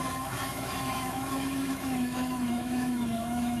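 John Deere 8600i self-propelled forage harvester running past at work: its engine and chopper give a loud, steady whine whose pitch dips slightly about three seconds in.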